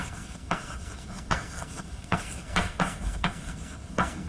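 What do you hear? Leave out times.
Chalk writing on a blackboard.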